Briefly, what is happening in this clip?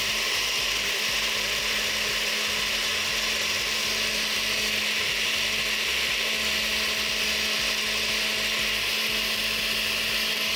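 Countertop blender with a glass jar running steadily at one speed, with a steady motor hum, blending chunks of tomato, onion and pepper with beer into a liquid.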